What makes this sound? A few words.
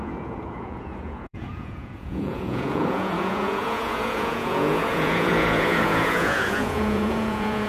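drag car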